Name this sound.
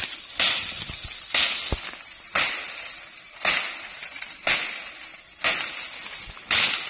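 machete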